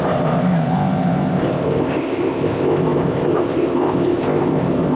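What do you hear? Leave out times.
Komatsu PC360LC excavator's diesel engine running steadily under hydraulic load while it pulls down a building.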